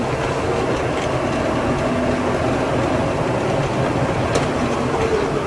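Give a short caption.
Steady rumbling running noise of a vehicle in motion.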